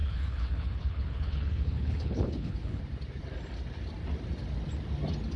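Steady low rumble of an open-sided tour vehicle in motion, with wind noise on the microphone.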